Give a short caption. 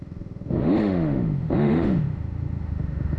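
Suzuki RM-Z250 single-cylinder four-stroke motocross bike riding past.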